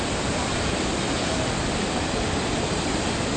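Large vertical-jet fountain splashing into its basin: a steady rush of falling water.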